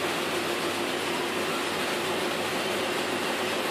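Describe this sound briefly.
Air-screen seed cleaner running steadily: a loud, dense, even machine noise from its shaking screens and drive.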